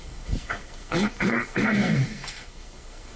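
A man's short, low mumbling vocal sound around the middle, with no clear words, and a couple of faint light clicks.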